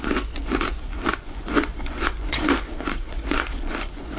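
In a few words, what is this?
chewing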